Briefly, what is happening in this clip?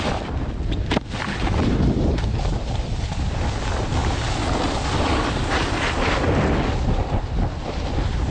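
Wind buffeting the microphone of a mouth-mounted action camera during a snowboard descent, a constant low rumble. Over it.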